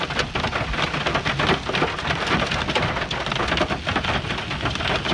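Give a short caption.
Hail falling.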